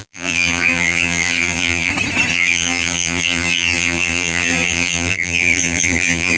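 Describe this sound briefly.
A large flock of white domestic ducks quacking, many calls overlapping at once.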